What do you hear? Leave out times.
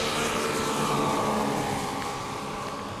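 Four gas engines and propellers of a large scale-model Lockheed Super Constellation droning in a low flypast.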